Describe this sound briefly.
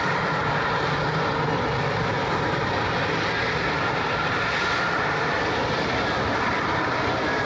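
Jet noise from an F-35B fighter hovering on jet thrust with its lift fan, loud and steady, with faint high tones running through it.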